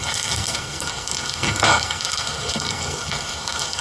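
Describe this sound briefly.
Cauliflower fritters frying in butter and oil in a nonstick pan: a faint, steady sizzle with many small crackling pops.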